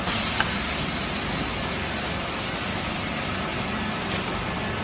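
Steady, even hiss and hum of running factory machinery, with a small click about half a second in.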